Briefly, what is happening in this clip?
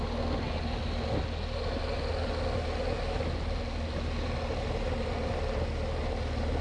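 Motorcycle running steadily while being ridden, with a continuous low rumble of engine and wind.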